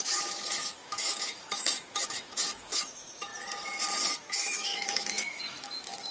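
A hand scraper working along the aluminium head mating surface of a motorcycle cylinder block, scraping off old silicone sealant in many short, irregular strokes. A few strokes give a brief squeak.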